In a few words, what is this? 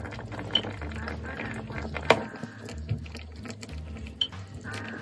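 cooking utensils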